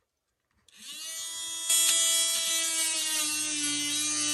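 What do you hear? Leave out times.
DeWalt cordless drill running in two stretches.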